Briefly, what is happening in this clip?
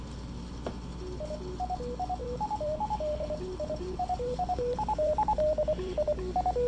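Byonics Micro-Fox MF-15 two-meter fox-hunt transmitter received through a Baofeng handheld radio's speaker.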